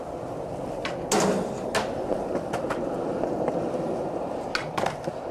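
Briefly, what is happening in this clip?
Skateboard wheels rolling over concrete and brick pavers, broken by a dozen or so sharp wooden clacks of the board being popped and landing.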